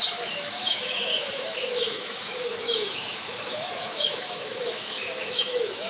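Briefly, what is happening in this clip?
Small songbirds chirping and twittering.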